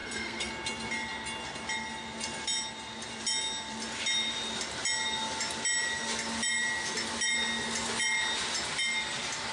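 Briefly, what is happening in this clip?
Diesel trains running close by.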